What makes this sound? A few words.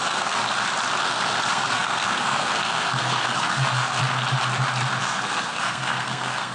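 applause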